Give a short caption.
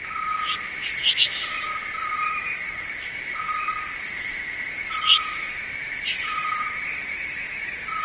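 Nature soundscape.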